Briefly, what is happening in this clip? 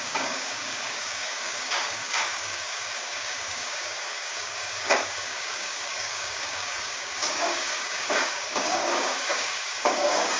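Minced meat and tomatoes frying in oil in a metal pot, a steady sizzle.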